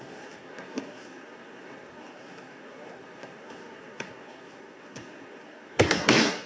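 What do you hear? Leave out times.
Hard plastic windshield cowl panel being handled as its push pins are lined up with their holes: a few faint taps and clicks.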